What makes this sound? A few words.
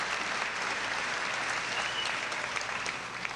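applause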